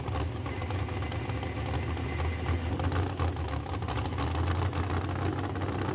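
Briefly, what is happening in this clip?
Small-block V8 of a Chevrolet 4x4 pickup truck idling steadily.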